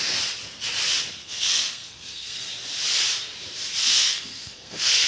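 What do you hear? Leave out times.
Grass broom sweeping a bare concrete floor gritty with sand.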